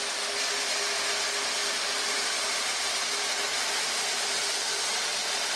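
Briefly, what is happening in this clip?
Airbus A340-600's four Rolls-Royce Trent 500 turbofans at taxi idle: a steady jet rush and whine with one held hum underneath.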